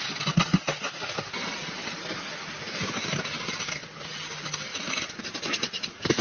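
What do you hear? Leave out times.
Hand-held hoe blade chopping and scraping into hard, dry clay earth, many quick strikes with loose soil crumbling away.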